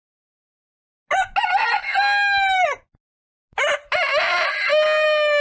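Rooster crowing twice, each crow ending in a long held note that falls away.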